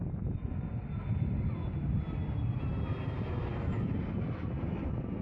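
Jet engines of a rear-engined regional jet passing overhead: a steady, loud rumble with a faint high whine that drifts slightly lower.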